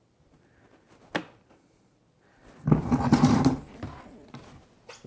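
A trowel scraping and scooping grout out of a plastic bucket: a single sharp click about a second in, then a scrape lasting about a second past the middle, followed by a few light taps.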